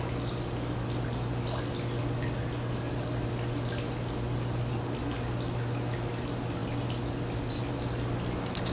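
Steady low hum under a constant hiss, with a short high chirp about seven and a half seconds in.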